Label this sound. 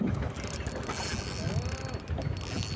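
fishing reel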